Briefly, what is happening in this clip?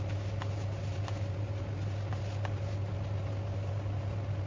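Steady low mechanical hum with a faint higher tone, like a fan or appliance motor.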